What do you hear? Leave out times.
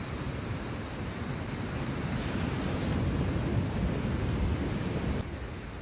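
Ocean surf breaking and washing over shore rocks, mixed with wind rumbling on the microphone.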